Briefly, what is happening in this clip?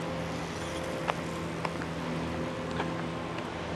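Bicycle rolling along a paved path: a steady hum and rolling noise, with a few light clicks.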